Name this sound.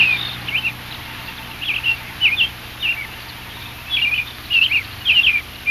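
birds, river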